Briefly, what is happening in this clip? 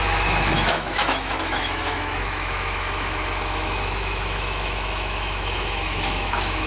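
Garbage truck's diesel engine idling steadily.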